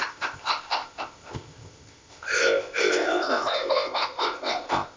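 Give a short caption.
Hearty laughter in quick repeated bursts.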